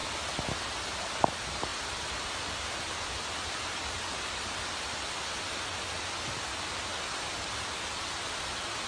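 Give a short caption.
Steady, even hiss of background noise.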